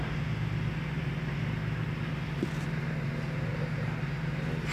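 Steady low mechanical hum, with a single faint click about two and a half seconds in.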